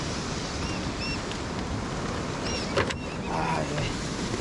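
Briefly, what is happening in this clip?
Steady rush of ocean surf with wind on the microphone.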